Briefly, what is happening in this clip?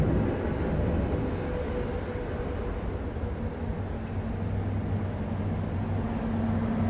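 Street traffic: cars and SUVs driving past close by over a steady low rumble.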